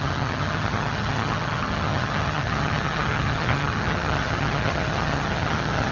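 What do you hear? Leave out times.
Scania R164 heavy tractor unit's V8 diesel engine running as the truck pulls a low-loader trailer slowly past.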